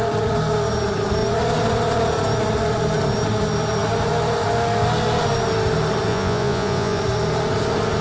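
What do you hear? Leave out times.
250-size FPV racing quadcopter's brushless motors and propellers whining, heard from its onboard camera. The pitch rises and falls with the throttle.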